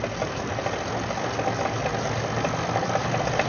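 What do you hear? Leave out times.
Bicycle wheels and drive shaft of a pedal-powered tennis ball launcher spinning: a steady mechanical whir with dense rapid ticking.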